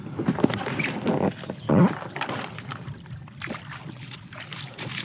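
An inflatable Black Pike packraft being beached on a pebble spit: bare feet crunching on the gravel and the boat's fabric hull scraping and knocking on the stones as it is pulled out of the water, in uneven scuffs and clatters.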